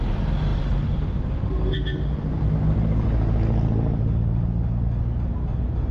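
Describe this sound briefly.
Steady, loud street traffic: the engines of passing jeepneys, motorcycles and cars.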